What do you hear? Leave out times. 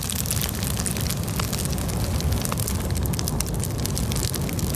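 Wood campfire of split birch logs burning in a fire pit, crackling with frequent sharp pops over a low steady rumble.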